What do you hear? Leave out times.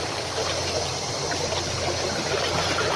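Water lapping and trickling close by, a steady fluctuating wash with scattered small splashes, over a low hum.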